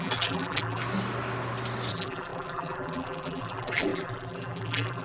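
Scattered light clicks and clinks of a fork and crab shells against a metal pan of seafood boil, over a steady low hum.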